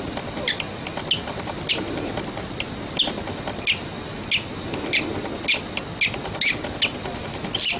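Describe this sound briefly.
Newly hatched bird peeping as it breaks out of its egg.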